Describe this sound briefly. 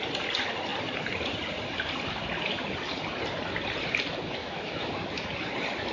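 Fast-flowing floodwater rushing through a street: a steady wash of water noise.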